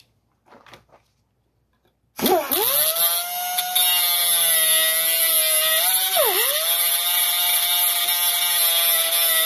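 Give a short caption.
Air-powered cut-off tool with a small abrasive disc grinding the bottom off the pivot rivet of a car vent window. It gives a high, steady whine with loud air hiss.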